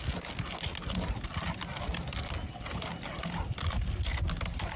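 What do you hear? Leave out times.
Handling noise from a plastic bottle fishing trap and its string line.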